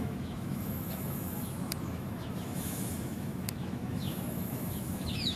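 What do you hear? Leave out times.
Outdoor ambience: a steady low rumble under repeated high chirping.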